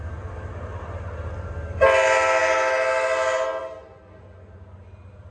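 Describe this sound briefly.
Train rumbling as it approaches.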